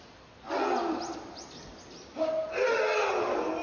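A man yelling loudly in a pro wrestling ring, twice: a short yell about a second in and a longer, drawn-out one from about halfway.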